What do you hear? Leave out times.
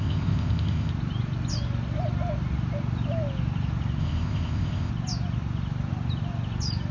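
Wild birds calling.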